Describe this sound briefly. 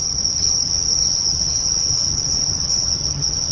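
Insects trilling steadily in a high, unbroken band.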